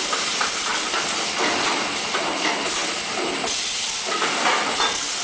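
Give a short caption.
Automatic brick-bag vacuum packing machine running.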